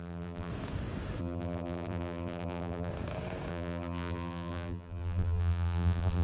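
Bus engine running, fading in, its pitch drifting slowly upward. About four and a half seconds in, the sound cuts to wind buffeting the microphone over a low rumble.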